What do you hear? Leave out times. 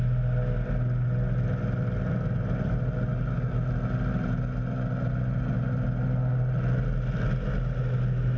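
Model aircraft's piston engine running at a steady pitch.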